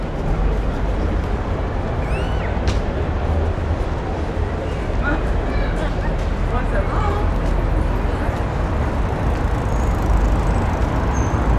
Brussels, Parvis de Saint-Gilles.
Crowd, ambulance, and a homeless man asking me what I'm doing.